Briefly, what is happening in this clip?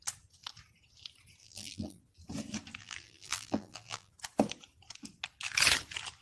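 Thin, brittle soap shavings crushed and crumbled between the fingers: irregular, crisp crunching and crackling.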